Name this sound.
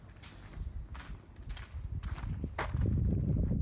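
footsteps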